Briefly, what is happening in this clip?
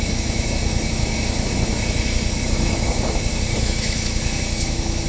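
Fire truck's engine and pump running steadily with a constant drone, over a steady hiss of spraying water streams.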